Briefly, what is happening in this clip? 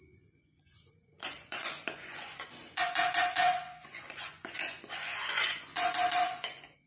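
A spoon scraping and knocking against a mixing bowl as thick chocolate cake batter is scooped out into a loaf pan.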